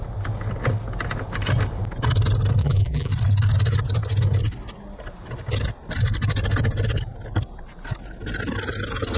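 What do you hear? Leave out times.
Socket ratchet wrench clicking in runs as bolts are tightened on a steel awning mounting bracket, with sharp metal knocks as the bracket and bolts move against the roof-rack track.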